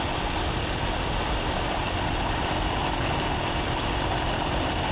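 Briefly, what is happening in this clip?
Enduro motorcycle engine running steadily at cruising speed, heard from the bike with wind rumble on the microphone.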